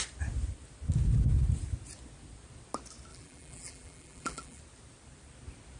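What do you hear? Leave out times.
Sharp metallic clicks from a double-barrel 12-bore shotgun being handled and broken open after firing: four separate clicks.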